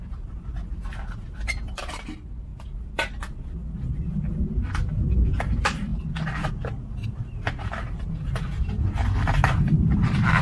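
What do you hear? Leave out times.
Broken plastic parts of a smashed DJI FPV drone, its goggles and motion controller clattering and clinking: scattered clicks and knocks as pieces are moved and dropped onto the pile.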